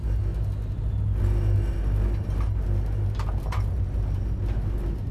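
Steady low rumble and hum inside the cab of a century-old class 1099 narrow-gauge electric locomotive as it gets under way. Two sharp clicks come about three to three and a half seconds in.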